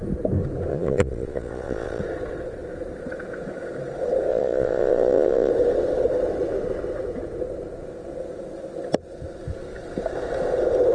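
Muffled underwater rushing picked up by a camera in its waterproof housing during a breath-hold dive. It swells about three and a half seconds in and again near the end, with a sharp click about half a second in and another about eight and a half seconds in.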